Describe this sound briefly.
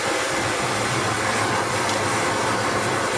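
Homemade propane forge burner running, a loud steady rushing noise, while the steel heats in the forge.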